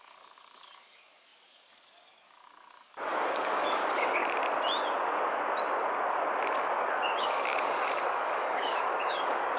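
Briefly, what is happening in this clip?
Many birds chirping.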